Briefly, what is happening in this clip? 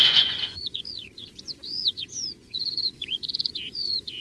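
Small birds chirping rapidly and continuously, quick high chirps one after another, as a countryside birdsong soundtrack.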